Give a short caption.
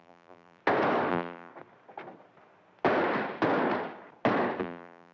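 Gunfire in a western shootout.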